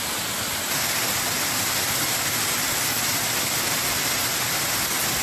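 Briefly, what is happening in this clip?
Rushing water of a shallow rocky stream and its small cascade.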